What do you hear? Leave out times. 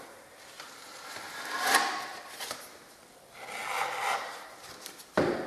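Filler knife spreading and scraping polyfiller along the plaster reveal beside a uPVC window frame: a series of uneven scraping strokes, some starting with a sharp tap.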